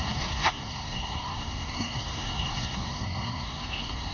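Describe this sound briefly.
Outdoor bush ambience.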